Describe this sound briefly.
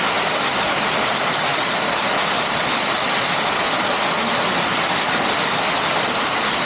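Heavy rain falling steadily on a wet paved courtyard and roofs.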